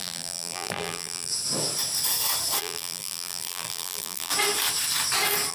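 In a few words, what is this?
knife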